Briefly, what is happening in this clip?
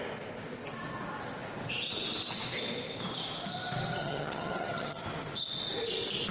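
Basketball being dribbled on a hardwood gym floor, with many short, high sneaker squeaks from players cutting and stopping, echoing in a large hall.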